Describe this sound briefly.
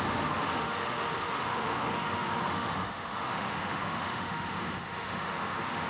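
Combine harvester running while harvesting grain.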